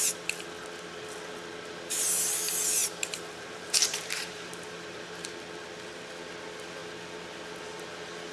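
Aerosol spray paint can spraying through a bundle of dry grass held over a rifle, in short hissing bursts: one right at the start, a longer one of about a second about two and a half seconds in, a brief one soon after, and another near the end. A steady low hum runs underneath.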